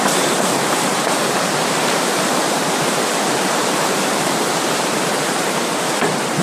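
Steady rushing of Bright Angel Creek flowing over rocks below a footbridge, with a few footsteps on the trail near the end.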